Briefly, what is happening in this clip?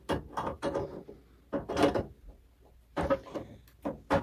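Insulated pliers clicking and knocking against the high-voltage capacitor terminals and metal chassis of an opened microwave while the capacitor is shorted out to discharge it: a string of irregular short clatters.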